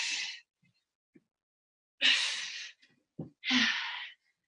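A woman breathing hard through dumbbell burpees: three forceful, breathy exhalations, with a short soft thud about three seconds in.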